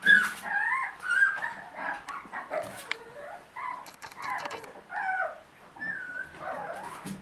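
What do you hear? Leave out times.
Newborn puppies squeaking and whimpering.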